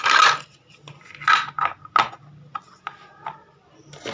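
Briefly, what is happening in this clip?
Small plastic toy kitchen pieces clattering and clicking against each other as hands rummage through a heap and pick pieces out.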